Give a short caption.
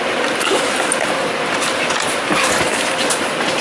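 A dog's metal chain collar jingling in small irregular clinks as the dog moves about right at the microphone, over a faint steady hum.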